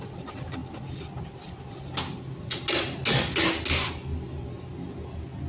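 Duct tape being pulled off the roll in several short, loud rips in quick succession, about two to three and a half seconds in. Before that, a hand faintly brushes dust off the concrete plate's surface.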